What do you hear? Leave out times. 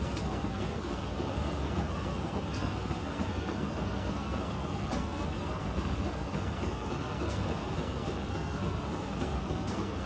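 Automatic conveyor bread-baking machine running.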